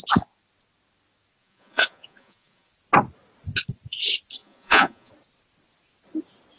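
A shovel moving soil into an open grave: three sharp thuds spaced a second or two apart, with a few smaller knocks and a short scrape between them, as earth is scooped and dropped in.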